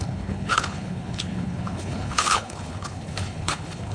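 A few short, crunchy clicks and rustles, scattered irregularly over a steady low hum.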